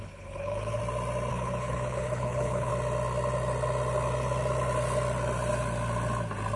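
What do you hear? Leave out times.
JCB 3DX backhoe loader's diesel engine running under load as the front bucket pushes soil.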